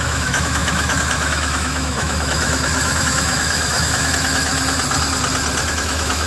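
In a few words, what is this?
truck engine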